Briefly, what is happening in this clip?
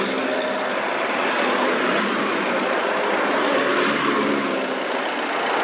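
Toyota HiAce minibuses driving slowly past one after another, engines running and tyres on the road, the sound swelling as each van passes.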